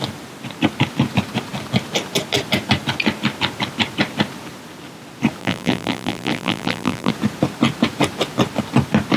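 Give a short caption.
A felting needle stabbing repeatedly through a cone of wool into a foam felting pad, compacting the wool.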